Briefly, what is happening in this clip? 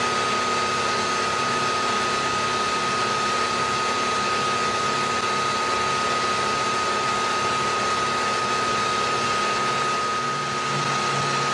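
Milling machine running steadily with a high whine while a face-milling cutter takes a pass across a metal block, squaring up its sides.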